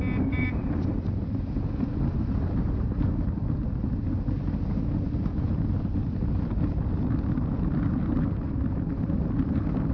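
Wind buffeting the microphone of a rider moving on an electric unicycle: a steady, dense low rumble with no let-up.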